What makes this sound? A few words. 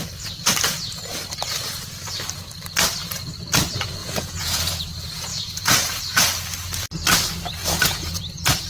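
machete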